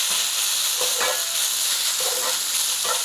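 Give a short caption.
Chicken strips sizzling in a hot nonstick frying pan while a wooden spoon stirs them, with irregular scrapes and knocks of the spoon against the pan over a steady frying hiss.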